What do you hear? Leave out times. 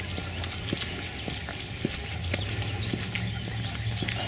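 Steady high-pitched drone of insects, with short high chirps over it and irregular light footsteps on a paved path.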